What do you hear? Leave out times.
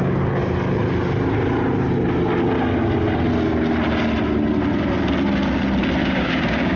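Several WWII piston-engined warbirds flying past together, a loud steady drone of their propeller engines, with the pitch sliding slowly lower as they go by.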